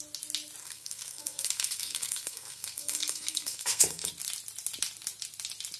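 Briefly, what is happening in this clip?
Cumin seeds crackling and sizzling in hot oil in a kadhai, a dense continuous fine crackle.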